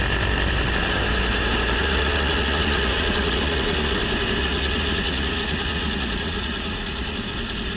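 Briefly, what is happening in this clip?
Kubota B2650 compact diesel tractor with a front-mount snowblower running and throwing snow.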